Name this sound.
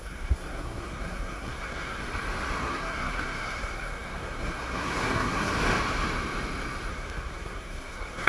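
ocean waves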